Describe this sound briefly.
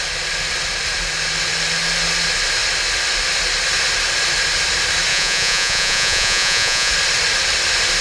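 Wind and road rush from a Porsche 911 (996) driving at speed, with the car's flat-six engine faint underneath.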